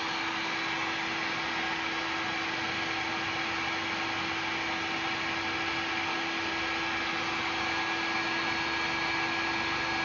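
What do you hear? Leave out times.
Electric heat gun running steadily, a blower whir with a few fixed tones.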